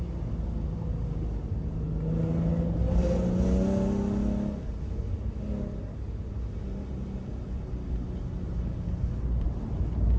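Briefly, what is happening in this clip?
Car engine pulling hard through the gears.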